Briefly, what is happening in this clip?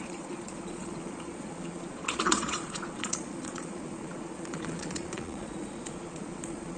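Lassi poured from a jug into a glass mug.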